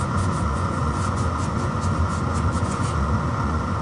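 Fingers rubbing and scratching across the side of an ice cream pint container: quick, evenly repeated strokes, about five a second, that stop about three seconds in, over a steady background hum.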